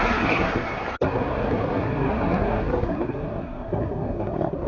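Wind buffeting the microphone in a loud, rumbling rush. About a second in the sound cuts out for an instant, and the high hiss dies away after about three seconds.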